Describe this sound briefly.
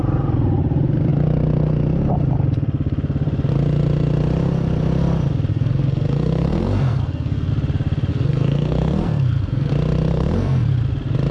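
Dirt bike engine pulling at low revs up a steep, rocky trail, the revs rising and falling with the throttle.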